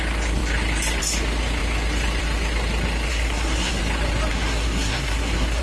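Diesel engine of an Ajax self-loading concrete mixer running steadily at a low, even hum.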